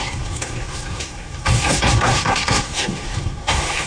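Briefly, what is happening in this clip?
Light clicks and taps of a spatula against a nonstick frying pan as a pancake is worked in it.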